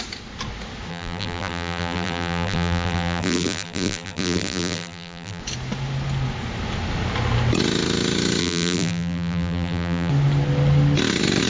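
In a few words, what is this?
air hammer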